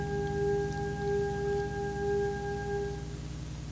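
A quiet, sustained keyboard pad note: one pure, steady tone with octaves above it, fading out a little over three seconds in, over a steady low hum.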